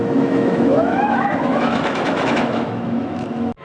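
Kraken, a steel roller coaster, with a train running on the track: a loud, steady roar of several held tones, whose pitch sweeps up and falls back about a second in. It cuts off abruptly near the end.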